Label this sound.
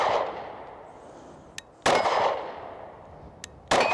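pistol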